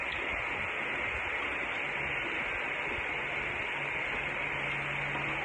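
Steady static-like hiss, with a faint low hum joining about one and a half seconds in and a couple of faint clicks.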